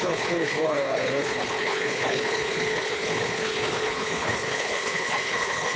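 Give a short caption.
Vincent CP-4 screw press running under load as it presses wet polymer. It gives a constant machine hum with a steady whine.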